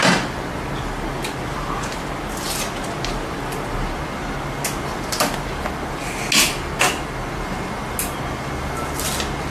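Hands handling small lock-kit parts and double-sided tape on a tabletop: a sharp clatter at the start, then scattered clicks, two of them loud about two-thirds of the way in, and a few short rustles, over a steady background hiss.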